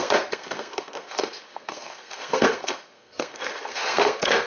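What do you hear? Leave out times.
A sealed cardboard shipping case being slit open along its taped seam with a blade and unpacked: cardboard scraping, rustling and tearing, with irregular knocks as the boxes of trading cards are lifted out and set down.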